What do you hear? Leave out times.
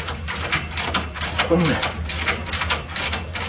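Ratcheting half-inch socket wrench clicking in quick runs as a nut is run down on a light-bar mounting bolt, with small metal clinks of the wrench and bracket.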